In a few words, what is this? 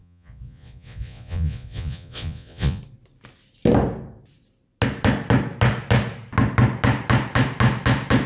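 magnets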